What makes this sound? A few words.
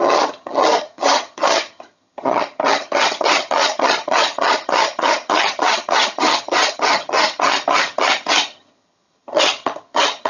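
scratching tool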